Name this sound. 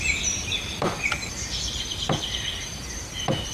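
wooden post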